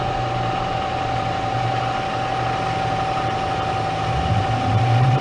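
Spindle of a Bridgeport EZ Trak CNC vertical mill's Series 1 head running steadily, just switched on, with a constant whine over its motor hum.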